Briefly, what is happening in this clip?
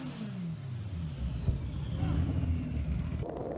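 Turbocharged 16-valve four-cylinder engine of a VW Gol GTI drag car, revved hard and let fall several times, the revs sliding down after each blip.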